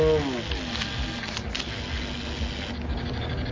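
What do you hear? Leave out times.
Radio-controlled aerobatic model airplane's motor and propeller droning at a steady pitch.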